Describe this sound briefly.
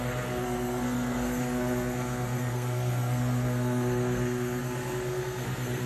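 John Deere EZtrak zero-turn riding mower's engine running steadily under mowing load, getting louder and fainter as the mower moves nearer and farther away.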